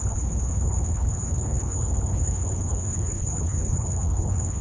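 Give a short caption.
Crickets trilling in a steady, unbroken, high-pitched chorus.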